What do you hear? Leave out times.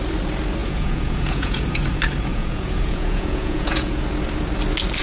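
A crisp fried dough piece being crushed by hand over a plate of chaat.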